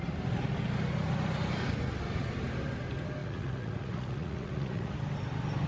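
Refrigeration vacuum pump running steadily with a low drone while it evacuates a refrigerator's sealed system. A brief high chirp comes near the end.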